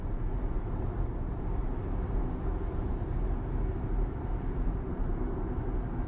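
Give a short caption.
Steady low rumble of engine and tyre noise inside a car's cabin while driving at road speed.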